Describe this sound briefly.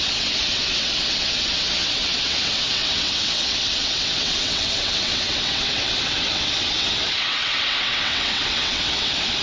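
Hanger-type shot blasting machine running with steel profiles passing through: a loud, steady hissing roar of the blast wheels and steel shot striking the parts inside the rubber-curtained chamber.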